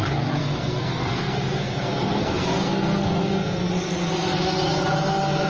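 Engines of several mini trucks, small compact pickups, running hard together as they race around a dirt oval. The sound is a loud, steady mix of overlapping engine notes that shift slightly in pitch.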